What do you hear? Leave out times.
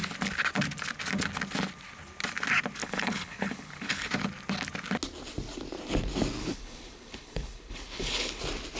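Handling sounds of a sneaker being worked on by hand: irregular scratchy rustling and light taps.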